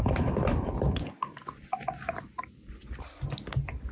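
Handling noise of a Nike x Sacai Vaporwaffle sneaker being turned over in the hands: soft rubbing of fingers on the rubber outsole and mesh upper, with scattered light clicks. The handling goes quieter about one and a half seconds in and picks up again near the end.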